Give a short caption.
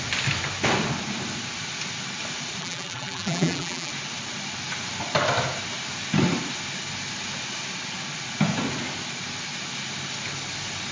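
Plastic-gloved hands handling and rolling flatbread wraps.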